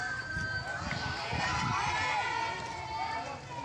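Indistinct chatter and calls of a group of teenage students, several voices overlapping with none clear enough to make out words.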